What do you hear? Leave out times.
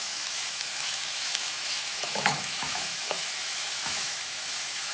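Beef mince browning in a frying pan, sizzling steadily as a wooden spoon stirs it, with a few knocks of the spoon against the pan.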